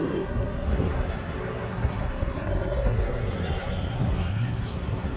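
Steady low rumble of city traffic from the streets far below, with a faint steady tone in the middle of it.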